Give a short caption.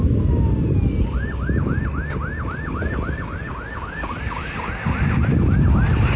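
Emergency vehicle siren sounding, first one slow wail that rises and falls.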